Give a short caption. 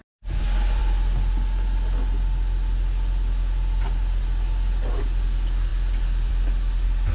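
Car engine idling, a steady low rumble heard from inside the cabin of the stationary car.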